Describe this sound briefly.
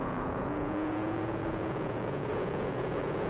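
RC model airplane's twin motors and propellers spooling up and running at takeoff power on the ground roll, heard from the onboard camera with heavy wind and rushing noise.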